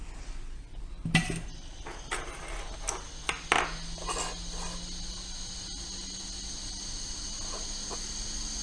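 A handful of light, sharp clicks and taps of small metal tools over a steady low electrical hum, bunched in the first half. About three and a half seconds in, a faint steady whine starts and slowly rises in pitch.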